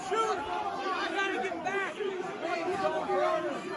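A crowd of many people talking over one another at once, voices overlapping throughout with no single speaker standing out.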